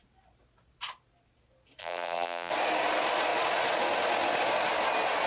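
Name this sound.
hair dryer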